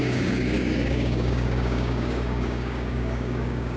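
Motorcycle running along the road: a steady low engine hum under a rushing noise, which swells slightly about a second in.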